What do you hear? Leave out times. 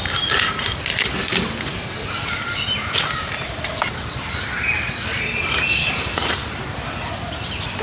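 Hens clucking with short calls, over the scraping and chopping of a tilapia against a large blade: scattered sharp clicks of the blade on scales and bone.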